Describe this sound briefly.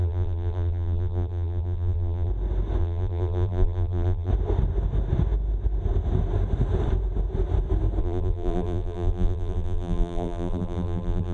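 Wind rushing over the microphone of a road bike racing at speed on a tarmac circuit, mixed with tyre and road noise: a loud, steady rumble with no break.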